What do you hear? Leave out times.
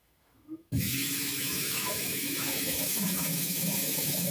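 Zurn Aqua-FIT touchless sensor faucet switching on when hands go under it.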